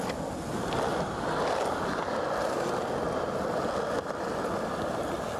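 Skateboard wheels rolling steadily over a hard outdoor court surface, a continuous rolling noise with a few light clicks.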